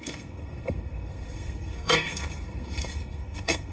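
Metal shovel working soil: a few knocks and scrapes of the blade, with one sharp ringing metal clank about halfway through and a smaller one near the end.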